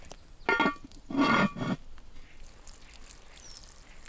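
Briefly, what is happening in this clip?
Water poured into a hot cast-iron Dutch oven of seared veal shanks.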